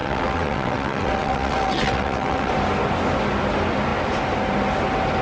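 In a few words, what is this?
fan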